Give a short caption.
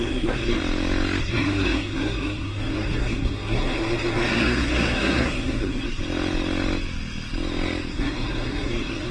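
Honda XR 200 dirt bike's single-cylinder four-stroke engine pulling along a rough dirt trail.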